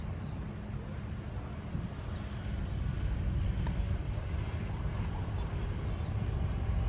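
A motor scooter and cars passing close by on a road, a steady low rumble with wind buffeting the microphone. A few faint high chirps sound over it.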